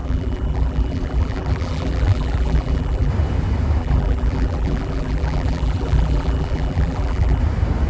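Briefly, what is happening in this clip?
Steam paddlewheel churning the river inside its housing.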